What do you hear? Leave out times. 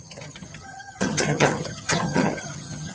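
Irregular metal clicks, knocks and light rattles from a walk-behind tiller being handled on its cart, its engine not running.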